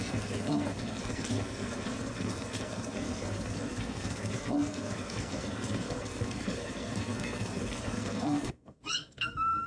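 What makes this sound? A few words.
running water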